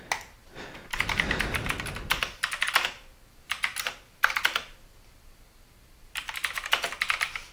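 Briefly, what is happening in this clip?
Typing on a computer keyboard in several bursts of rapid key clicks.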